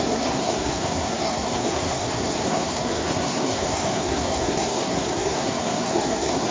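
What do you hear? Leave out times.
Mountain stream cascading over granite boulders and rock slabs: a steady, unbroken rush of white water.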